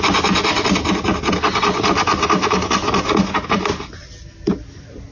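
Scratch-off sticker on a paper savings card being scratched off with quick, even back-and-forth strokes, several a second, revealing the amount underneath. The scratching stops about three and a half seconds in, a single click follows, and it starts again near the end.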